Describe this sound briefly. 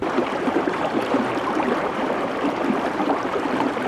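A few short whistled bird calls with quick pitch glides.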